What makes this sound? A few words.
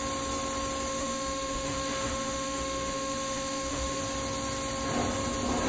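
coping machine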